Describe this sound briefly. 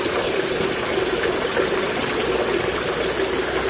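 Water trickling and running steadily into a carp pond, with a faint steady hum underneath.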